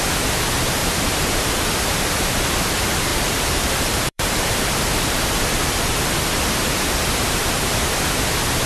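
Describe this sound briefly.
Pink noise test signal for checking stereo speakers: a steady, even hiss, moved between the left and right channels.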